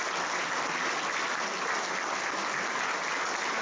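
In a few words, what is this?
applause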